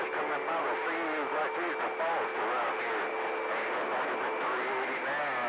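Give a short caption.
CB radio receiver on channel 28 carrying weak, garbled voices from several distant skip stations talking over one another through static, with a steady whistle where their signals beat together; the whistle's pitch jumps a few times.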